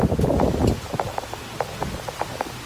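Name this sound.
wind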